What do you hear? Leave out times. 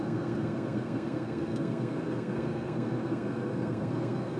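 Diesel air heater running steadily, lit and still heating up: an even rushing hum with several faint steady tones running through it.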